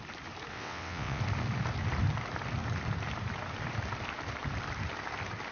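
Large crowd of service members applauding, with a low rumble underneath; it swells over the first couple of seconds and eases off near the end.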